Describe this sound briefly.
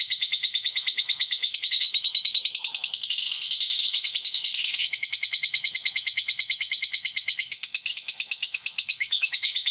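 Masked lovebird calling.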